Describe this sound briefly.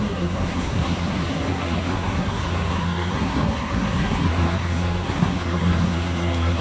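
Kubota combine harvester's diesel engine running steadily.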